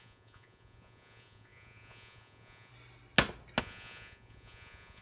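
A metal saucepan set down on a glass-top electric stove: two sharp clanks less than half a second apart, a little over three seconds in, over a steady low hum.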